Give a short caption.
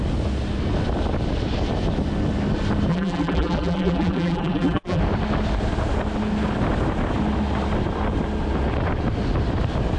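Yamaha outboard motor running at speed, driving a small aluminium boat, with wind buffeting the microphone and water rushing past the hull; the engine hum wavers in pitch now and then.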